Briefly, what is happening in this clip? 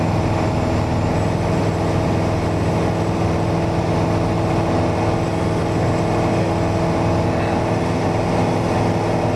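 Mooney single-engine light aircraft's piston engine and propeller droning steadily in flight, heard from inside the cabin.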